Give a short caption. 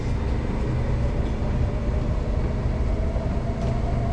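Cabin sound of a Singapore MRT train pulling away and running on an elevated track: a steady low rumble of wheels on rail.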